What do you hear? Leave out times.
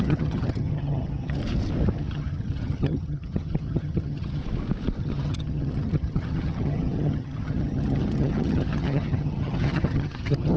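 Wind buffeting a GoPro's microphone during a fast downhill mountain-bike run, with the bike's tyres on a rocky trail and frequent sharp knocks and clatters as the bike goes over bumps.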